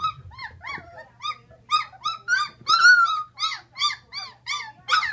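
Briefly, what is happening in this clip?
Litter of 16-day-old Great Dane puppies whining and crying.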